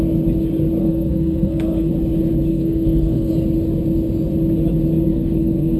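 Airbus A320-214's CFM56-5B engines during the takeoff roll, heard from inside the cabin: a steady hum over a dense low rumble.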